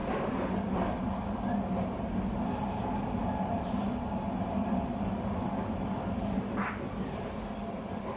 on the train through Lasko, Slovenia
sound from the train as we pull into the station